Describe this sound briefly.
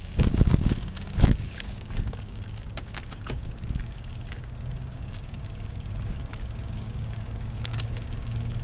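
Brompton folding bicycle rolling along a paved path: steady tyre and wind rumble.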